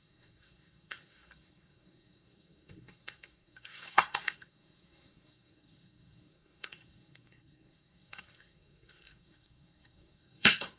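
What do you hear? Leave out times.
Spring-powered toy dart guns, a suction-dart pump shotgun and a toy M4A1, firing at targets.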